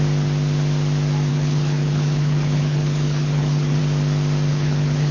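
Low, steady electrical hum with several evenly spaced overtones, over a faint even hiss.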